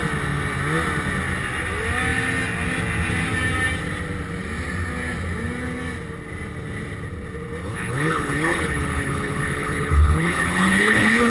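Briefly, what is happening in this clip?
Ski-Doo Summit XP 800 two-stroke snowmobile engine revving up and down as the throttle is worked through deep snow.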